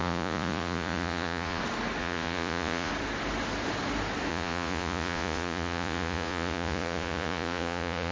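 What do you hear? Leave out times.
Three-car train of FS ALn 668 diesel railcars passing at moderate speed, with a steady mix of diesel engine noise and wheel-on-rail noise.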